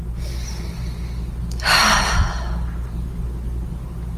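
A woman taking a slow deep breath: a faint drawn-in breath, then an audible sighing exhale about two seconds in, over a low steady hum.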